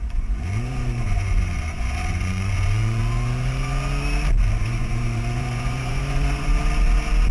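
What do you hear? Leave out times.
Sportbike engine running at low revs while rolling slowly.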